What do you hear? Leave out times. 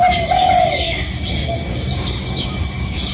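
Spotted dove cooing.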